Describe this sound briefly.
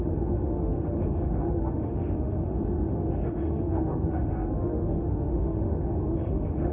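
Jet airliner's engine and airflow noise heard inside the cabin.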